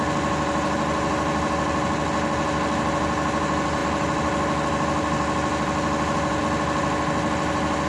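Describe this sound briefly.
MAN diesel railcar's engine idling steadily while the train stands, an even hum with a few steady tones and no change in pitch or level.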